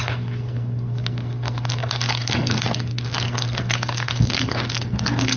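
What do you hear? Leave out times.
Plastic foil wrapper of a baseball card pack being torn open and crinkled by hand.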